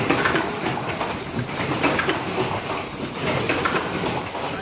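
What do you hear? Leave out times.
Automatic earloop face mask production line running, with the uneven repeated clatter and clicking of its stations cycling.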